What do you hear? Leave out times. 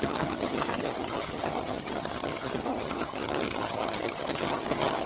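Dense, steady crackling rustle with many small ticks, like brush and branches scraping past a rider and horse pushing through thick growth.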